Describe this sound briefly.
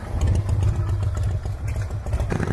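1952 Harley-Davidson Panhead V-twin chopper running as it is ridden, the engine note rising and falling with the throttle and changing abruptly a few times between passages.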